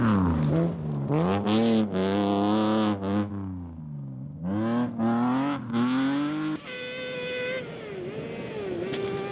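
A BMW E36 rally car's engine revving hard on a gravel stage, its pitch climbing and dropping repeatedly through gear changes and lifts, with a few short harsh bursts of noise over it. About six and a half seconds in, the sound cuts to a different engine, an off-road buggy, at a higher, steadier pitch that later wavers and falls.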